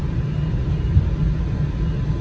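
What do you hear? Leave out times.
Coaster commuter train heard from inside a passenger car as it pulls away and runs: a steady low rumble.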